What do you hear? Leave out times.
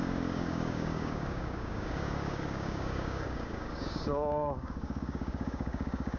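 Husqvarna FE 501 single-cylinder four-stroke engine with an FMF full exhaust, heard while riding.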